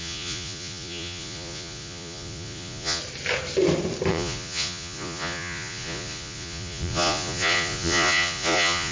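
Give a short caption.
Corn kernels sizzling steadily in a hot non-stick frying pan, the sizzle slowly fading.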